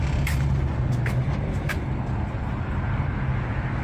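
Steady low rumble of a motor vehicle engine running, with a few faint short ticks.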